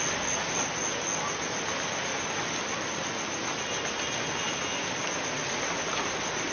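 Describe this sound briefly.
Steady rain falling.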